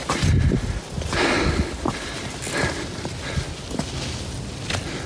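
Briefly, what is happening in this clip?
Mountain bike rolling down a rocky dirt trail.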